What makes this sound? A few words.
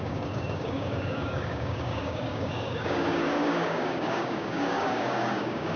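truck engine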